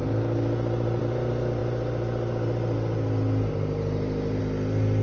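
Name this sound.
motorcycle engine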